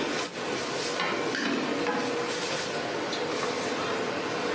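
Steady loud rushing noise of a restaurant kitchen, with a few clinks and knocks of stainless steel bowls and utensils in the first couple of seconds.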